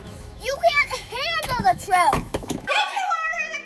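Children's voices speaking loudly and excitedly, over a low background rumble that stops abruptly about three seconds in.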